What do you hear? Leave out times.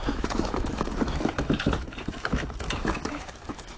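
A fish being landed with a net beside a kayak: a run of irregular clicks, knocks and splashy taps from the net, rod and fish.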